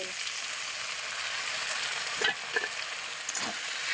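Tomatoes and onion masala sizzling in hot oil in a metal kadai, the hiss jumping up at the start as a splash of water hits the pan, with a few short clicks of a steel spoon scraping against the pan.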